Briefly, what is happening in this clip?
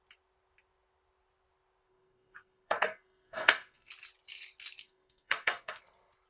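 Small magnetic balls clicking together as they are pulled apart and snapped back into rows by hand: irregular light ticks with a few sharp snaps.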